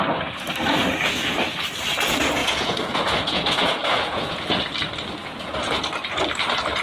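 JCB 3DX backhoe loader's diesel engine working under load while its loader bucket scrapes at the tipper's load of stones, with stones grinding and clattering as a dense stream of irregular crackles and knocks.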